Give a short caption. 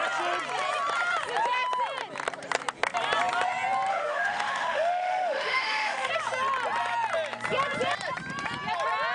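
Crowd of spectators shouting encouragement and cheering runners on, many voices at once, with some clapping.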